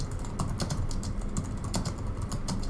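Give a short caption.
Typing on a computer keyboard.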